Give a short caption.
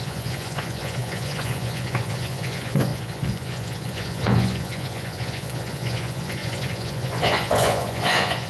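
Chicken thighs deep-frying in hot oil in a saucepan.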